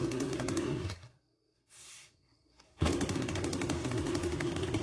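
Maruyama MBS328 backpack brush cutter's 32.8cc two-stroke engine idling, then cut off about a second in and dying away. About three seconds in it is started again on its spring-assisted recoil starter and catches at once, idling steadily.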